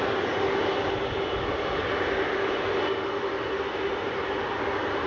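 McDonnell Douglas MD-11F trijet's engines running steadily at taxi power as the freighter rolls past: a constant jet rush with a steady whining tone held through it.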